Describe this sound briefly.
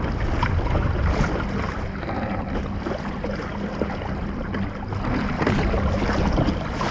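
A motor-driven fishing kayak under way: a steady low hum from its electric motor under the splash and slosh of water along the hull, with wind on the microphone. Scattered knocks on the hull.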